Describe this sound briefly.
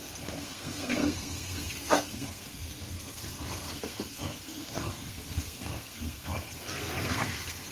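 A group of young fattener pigs eating feed off a wet concrete pen floor: wet chomping and slurping with grunts.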